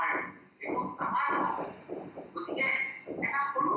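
A person speaking over a video-call connection, with rapid breaks and changes of pitch.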